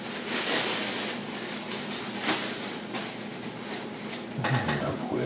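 Thin plastic shopping bag crinkling and rustling as a folded, cut sheet is opened out by hand, in several short bursts, loudest about half a second in.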